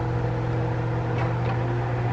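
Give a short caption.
A steady low hum in the kitchen, with a few faint light taps as raw bacon strips are laid into a nonstick skillet.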